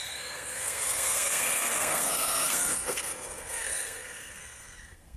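Brushless electric RC truggy (HSP Wolverine with a stock 3300 kV motor) whining as it speeds up, rising in pitch, with tyre noise on asphalt. It is loudest about two seconds in as it passes, then fades away near the end.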